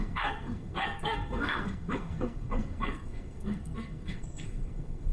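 Two-month-old Sheltie puppy giving play barks, a string of about a dozen short barks about two a second. The first two are loudest and the rest fade until they stop about four and a half seconds in.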